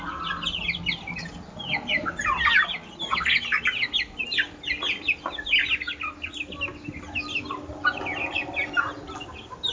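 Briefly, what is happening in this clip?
A flock of young ayam kampung super chickens clucking and calling as they feed, with a dense run of short pecking taps at the feed in the trough.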